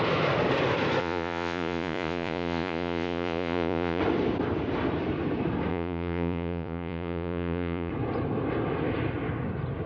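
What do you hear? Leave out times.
Airbus A320 jet engines at takeoff power as the airliner climbs away after lift-off.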